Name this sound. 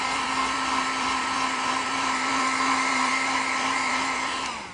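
blower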